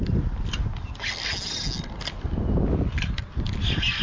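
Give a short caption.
Spinning reel being cranked right at the microphone.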